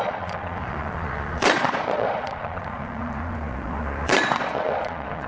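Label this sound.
revolver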